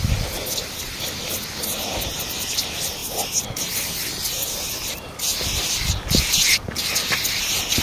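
Aerosol foam cleaner hissing out of a spray can onto a motorcycle's plastic fairing, in long bursts broken by several brief stops, with a few low bumps from handling.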